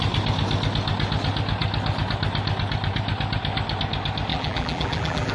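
Motorcycle rickshaw engine running with a fast, even chugging beat, fading steadily as the rickshaw pulls away.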